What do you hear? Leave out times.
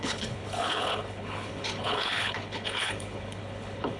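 Desoldering gun's stiff cable and metal plug being handled: light metallic clinks and rattling rustles.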